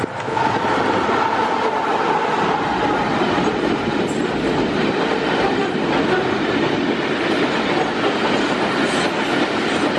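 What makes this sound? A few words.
freight train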